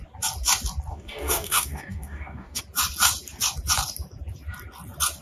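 Two rabbits biting and chewing a whole raw apple, a steady run of crisp crunches at about three a second.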